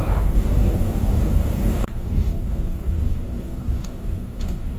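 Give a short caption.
Steady low rumble of road and engine noise inside a moving bus.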